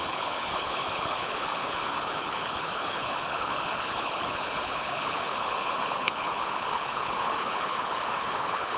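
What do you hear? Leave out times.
Mountain torrent cascading over boulders in small waterfalls and rapids: a steady rushing of water.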